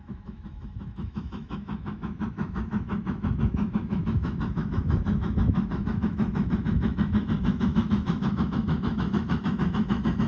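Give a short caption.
BR Standard Class 4 2-6-4 tank locomotive 80078 working a train under steam.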